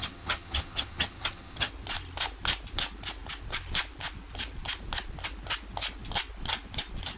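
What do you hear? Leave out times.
Hand-sanding the edge of a small leather washer with yellow sandpaper.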